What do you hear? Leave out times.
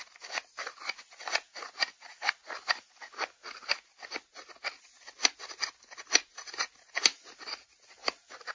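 Fingers tapping on the lid of a white ceramic salt dish.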